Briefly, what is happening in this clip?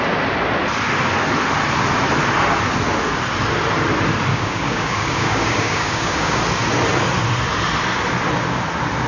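Jet engines of a wide-body Airbus A330 airliner landing and rolling out on a wet runway.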